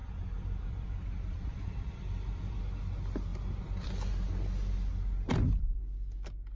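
Steady low rumble with a haze of outdoor noise, then about five seconds in one loud thump of the Lexus RX 350's driver's door shutting, after which the higher noise drops away and only a low hum is left.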